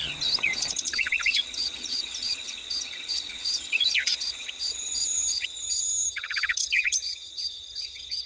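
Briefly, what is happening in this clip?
Crickets trilling steadily at a high pitch, with birds chirping in short bursts now and then.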